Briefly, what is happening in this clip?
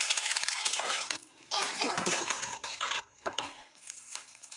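Ice cubes clinking and rattling as they are stirred with a stick in a plastic tub.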